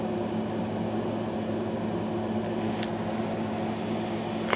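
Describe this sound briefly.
A steady low machine hum with a constant low drone.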